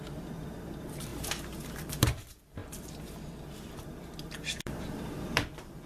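A wet bluegill being handled and shifted on a countertop: a few soft, squishy taps and thumps, the sharpest about two seconds in, over a steady low room hum.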